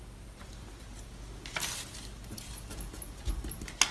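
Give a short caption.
Paper hearts and a glue stick being handled and pressed onto a card butterfly: scattered soft paper rustles and short clicks and taps against faint room tone.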